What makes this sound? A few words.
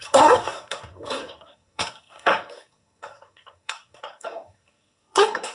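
handling noise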